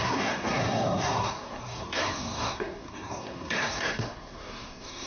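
Two bulldogs play-fighting over a toy: scuffling and jostling, with sharp knocks about two seconds in and twice near four seconds.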